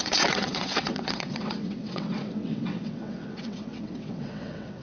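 Yu-Gi-Oh booster pack's foil wrapper crinkling loudly as it is handled and pulled off the stack of cards, for about the first second. After that, only faint rustling of the cards.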